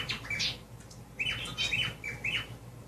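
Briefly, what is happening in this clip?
R2-D2-style droid beeps and whistles from the helmets' speakers, which turn the wearers' speech into droid sounds. They come in several short bursts of quick chirps.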